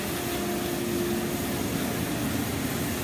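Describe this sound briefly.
Rotary carpet-cleaning extractor running steadily over carpet: its motor spinning the cleaning head gives a steady hum with a held tone, over an even rush of vacuum suction.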